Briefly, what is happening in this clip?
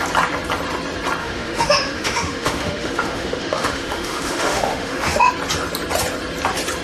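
A pit bull chewing and licking raw chicken on a tile floor: irregular wet smacks and sharp clicks of teeth and food against the floor.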